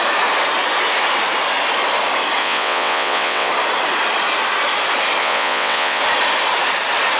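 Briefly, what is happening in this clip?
Freight cars of a long Florida East Coast Railway train rolling past close by: a steady clatter and rumble of steel wheels on the rails.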